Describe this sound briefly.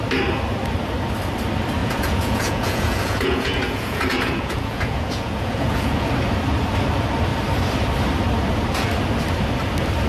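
Fan coil unit filter panels and sheet-metal frames knocking and scraping as they are handled and slid along the unit's rails.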